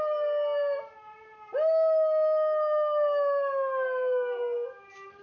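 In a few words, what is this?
dog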